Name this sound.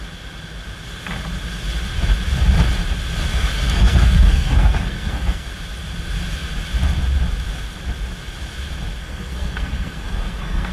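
wind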